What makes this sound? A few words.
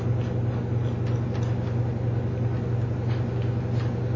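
power drill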